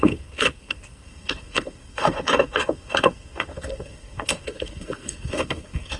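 Screwdriver backing a Phillips screw out of the minivan's plastic dashboard trim: a string of sharp, irregular clicks and ticks as the tool turns and is repositioned in the screw head.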